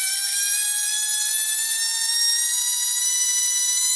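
A tiny 20mm electric ducted fan's motor and impeller spinning up: a high whine with many overtones, rising slowly in pitch as the throttle is advanced and levelling off near the end. Having passed the rough, vibrating mid-throttle spot of its bushing-mounted motor shaft, the balanced fan now runs smoothly.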